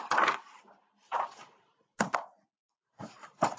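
Paper rustling and crinkling as a printed worksheet is handled and its page turned, in several short bursts with a couple of sharp clicks and a brief quiet gap past the middle.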